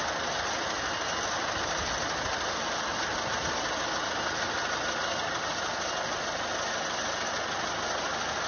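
Bandit 150XP wood chipper's diesel engine running steadily, with no change in pace.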